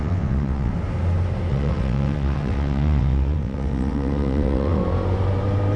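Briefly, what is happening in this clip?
Motorcycle engine running at low road speed, a steady low rumble whose pitch rises and falls several times as the throttle opens and closes.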